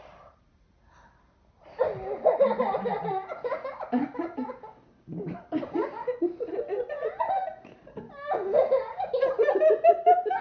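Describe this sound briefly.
A few faint, short puffs of a child blowing at a birthday candle.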